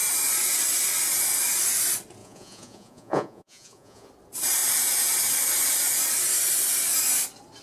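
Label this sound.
spray can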